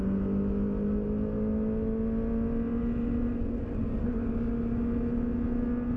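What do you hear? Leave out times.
Kawasaki ZX-6R (636) inline-four sportbike engine and exhaust running at steady cruising speed, heard from the rider's seat.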